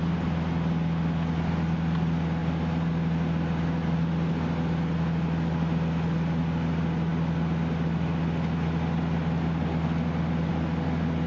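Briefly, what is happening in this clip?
Tractor-drawn turf planer and its tractor engine running, a steady, unchanging mechanical hum as the machine planes turf and infield clay.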